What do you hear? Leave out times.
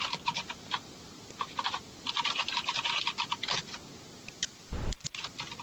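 Computer keyboard typing, faint, in several runs of quick keystrokes with short pauses between them.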